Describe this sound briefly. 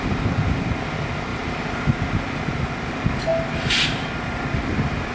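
Level-crossing warning bells ringing steadily over the low running of a train stopped close to the crossing.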